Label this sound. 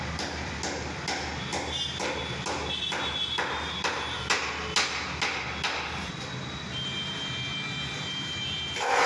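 power drill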